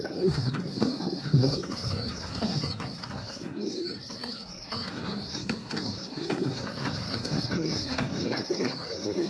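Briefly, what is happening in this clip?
Domestic pigeons cooing in a loft's nest boxes, many low coos overlapping throughout, with a steady high-pitched chirring underneath.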